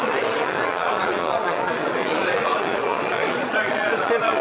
Staré Mesto, Slovenská republika, YMCA - nightlife in YMCA building